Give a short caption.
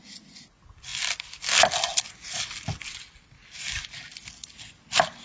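Hammered-steel chef's knife slicing onion and raw meat on a wooden cutting board: sharp, irregular cutting strokes with the blade knocking against the board, in short runs with pauses between.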